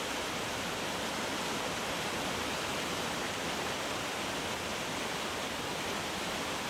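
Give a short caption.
Loud, steady rush of water from an alpine stream tumbling over rocks below a cascading waterfall.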